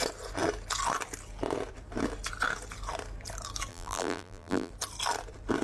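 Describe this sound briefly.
Hard, pure ice being bitten off a thin frozen disc and chewed.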